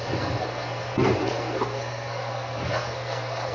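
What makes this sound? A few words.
thump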